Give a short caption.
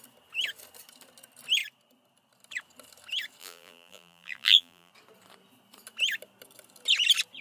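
Budgerigars chirping.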